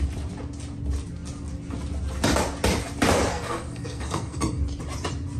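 Cardboard box being torn open by hand, packing tape and flaps ripping: three sharp tearing sounds close together about two and a half seconds in, the last one a little longer.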